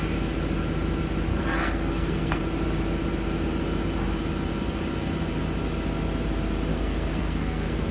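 Steady machine hum: a low drone over an even hiss, with a brief scrape about one and a half seconds in.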